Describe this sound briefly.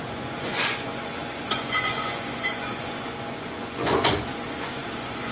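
Kitchen clatter: a handful of scattered knocks and clinks of dishes and utensils being handled.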